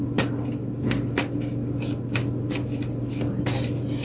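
A deck of tarot cards being shuffled by hand: faint, irregular flicks and snaps of card against card.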